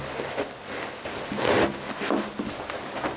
Soundscapes > Urban
Old recording, made probably with phone, during one of many 2015's car rides. Some highlights: #0:00 Dressing up #0:50 Leaving #1:55 Elevator #2:40 Going to car #3:50 Ride
ride, car, engine